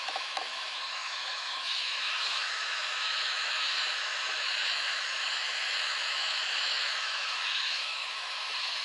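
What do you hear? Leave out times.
Hot air gun blowing steadily, a rushing stream of air with a thin steady whine from its fan, heating PVC pipe until it softens enough to be formed around an inserted piece. A few light knocks come from the pipe being handled.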